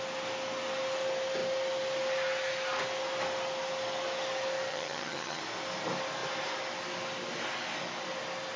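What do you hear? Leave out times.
Vacuum cleaner running steadily: a constant whine over a rushing hiss.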